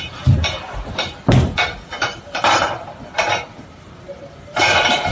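Irregular knocks and rattling clatter as a pedestal fan is grabbed and handled, with a sharp knock about a second in and a louder burst of clatter near the end.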